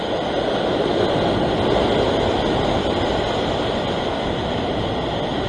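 Ocean surf surging and washing over a rock ledge: a steady rushing noise.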